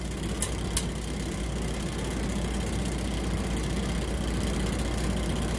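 Steady low background hum like a running motor, with two light clicks about a second in.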